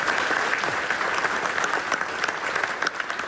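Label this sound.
applause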